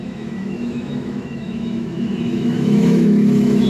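A motor vehicle's engine running with a steady low hum, growing louder to its peak about three seconds in and then easing off slightly.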